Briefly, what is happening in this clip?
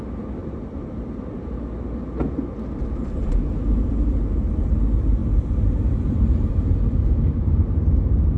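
Car interior noise: a steady low engine hum while the car idles at a standstill.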